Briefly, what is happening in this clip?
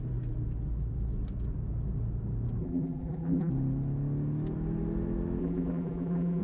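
Volkswagen Golf 7 GTI TCR's turbocharged 2.0-litre four-cylinder engine heard from inside the cabin, its pitch falling and rising several times with throttle and gear changes while driving. A steady low road rumble runs underneath.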